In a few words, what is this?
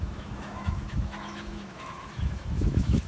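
dog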